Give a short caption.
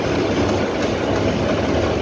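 Metal clinks and knocks of a chuck key working the jaws of a large four-jaw lathe chuck as a disc workpiece is clamped.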